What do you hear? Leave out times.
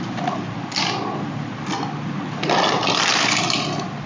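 Small plastic doll accessories (combs, hairbrushes, hand mirrors) clicking and clattering against each other as a handful is picked up and dropped onto a pile.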